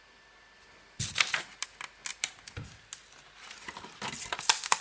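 Stiff CubicFun 3D puzzle sheets being picked up and handled: a quick, irregular run of clicks, crackles and rustles that starts about a second in.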